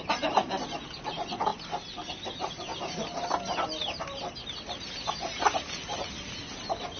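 A small flock of desi chickens, hens and a red rooster, clucking softly in short, scattered calls while feeding.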